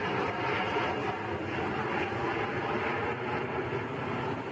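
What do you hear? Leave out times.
Twin-engine jet airliner passing overhead and flying away, its turbofan engines making a steady, dense rumbling roar.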